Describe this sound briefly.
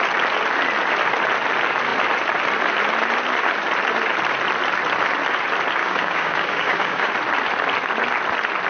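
Large audience applauding steadily, a dense crackle of many hands clapping.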